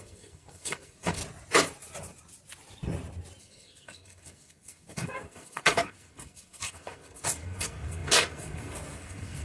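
Irregular knocks, clicks and clatter of objects being handled while a refrigerator is cleaned, with a short rattle about five seconds in.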